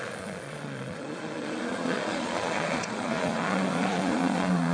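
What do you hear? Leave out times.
1999 Subaru Forester's flat-four engine revving hard under load on a muddy climb, with a rear wheel spinning in the mud.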